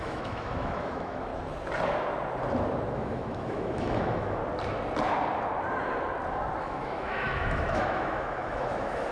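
Dirt jump bike tyres rolling over smooth concrete skatepark banks, a steady noise that swells as the bike pumps through the transitions, with a few thuds.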